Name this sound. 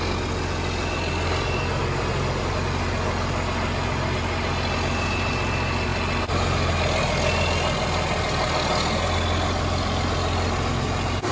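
tractor engine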